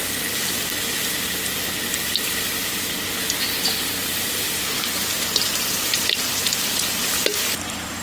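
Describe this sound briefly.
Plantain bajji deep-frying in hot oil in an aluminium kadai: a steady sizzle with scattered pops and crackles.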